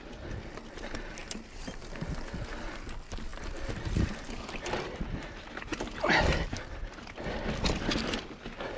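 Mountain bike rolling over rocks and roots on a technical singletrack: tyres crunching and knocking, with rattling from the bike. The rider breathes hard on the effort, with a loud exhale about six seconds in.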